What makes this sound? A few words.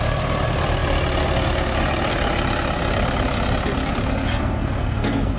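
tractor engine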